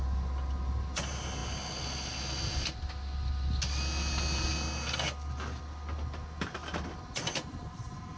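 Mad Dog electric ATV winch running, spooling its strap in and out: two runs of about a second and a half each, then several short jogs near the end, over a low steady hum.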